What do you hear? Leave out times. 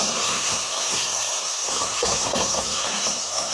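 Chopped onion, tomato and peppers sizzling as they sauté in a metal pan, a steady hiss, with a few sharp knocks and scrapes from a wooden spoon stirring them.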